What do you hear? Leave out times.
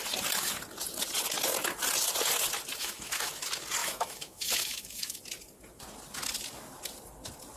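Old paper wrapper of a pressed pu'er tea brick being crinkled and torn open by hand.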